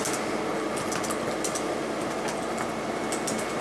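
Typing on a computer keyboard: a scattering of irregular key clicks.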